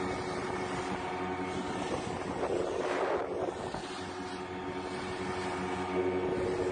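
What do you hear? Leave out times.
Outboard motor running steadily at speed, driving a small wooden boat across open sea, with wind on the microphone.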